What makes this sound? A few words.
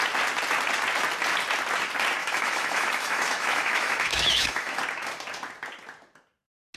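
paintball marker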